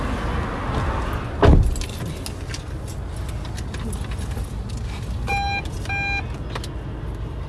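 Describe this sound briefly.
Heard from inside a car.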